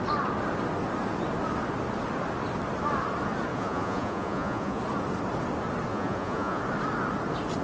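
A crow cawing faintly a few times over a steady background hiss.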